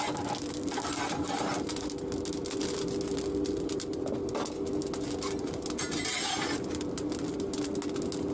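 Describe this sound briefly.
Lumps of burning charcoal clinking and rattling as they are shovelled and raked with a metal tool out of a metal charcoal holder onto a masonry hearth, with several louder scraping rattles spread through.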